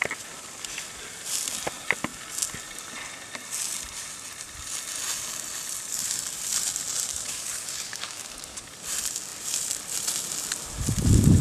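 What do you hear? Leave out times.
Rabbit roasting over hot wood embers while being basted with a brush, with a steady sizzling hiss and scattered sharp crackles and pops.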